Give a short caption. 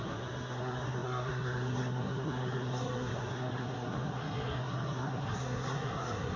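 Kawasaki Z650's parallel-twin engine idling steadily with an even hum.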